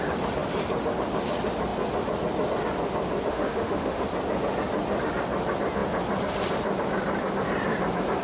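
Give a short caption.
Distant steam locomotive approaching up the line, the chuffing of its exhaust growing steadily louder as it nears.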